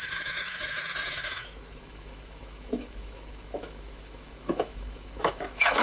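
Electric doorbell ringing for about two seconds, then a few faint clicks and knocks.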